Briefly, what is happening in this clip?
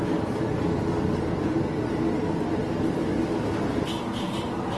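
Busy street-food stall ambience: a steady din of background chatter and a constant traffic-like rumble. Scattered sharp clicks and scrapes come from a plastic plate scraping sambal out of a stone mortar into a plastic basin.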